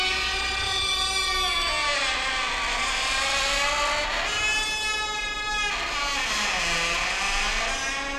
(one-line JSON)
{"title": "Krügerstraße, Mannheim, Deutschland - Favourite door A 2", "date": "2021-07-30 14:10:00", "description": "Same door as A1 but recorded with a Sound Devices 702 field recorder and a modified Crown - SASS setup incorporating two Sennheiser mkh 20 microphones.", "latitude": "49.45", "longitude": "8.52", "altitude": "94", "timezone": "Europe/Berlin"}